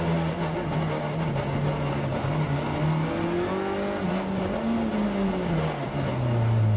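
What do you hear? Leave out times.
A Ford Escort RS race car's 2.5-litre Millington Diamond Series four-cylinder engine, heard from inside the cabin. It holds high revs at speed.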